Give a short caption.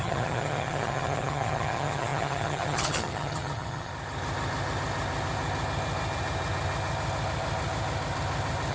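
Diesel engine of a Wirtgen 2000DC cold milling machine running steadily.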